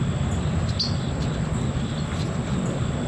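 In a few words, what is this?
handling noise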